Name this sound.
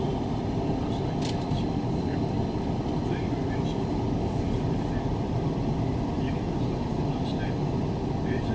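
car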